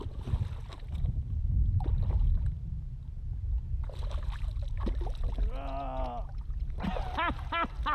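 Wind rumbling on the microphone over water splashing as a hooked redfish thrashes beside a kayak and is scooped into a landing net. Near the end, a quick run of five or six loud, short pitched calls.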